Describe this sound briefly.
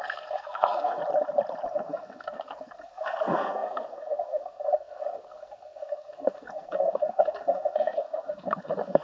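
Muffled underwater water noise: a steady swirl of moving water and bubbles heard below the surface.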